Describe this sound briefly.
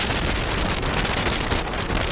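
Heavy wind buffeting on the microphone of a camera on a moving motorcycle, over the motorcycle engines.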